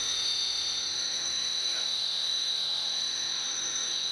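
CNC milling machine's face mill cutting a metal workpiece, giving a loud, steady, high-pitched whine.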